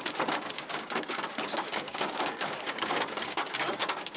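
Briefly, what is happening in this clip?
Hailstones hitting the car's roof and windows, heard from inside the cabin: a dense, steady clatter of small hard impacts.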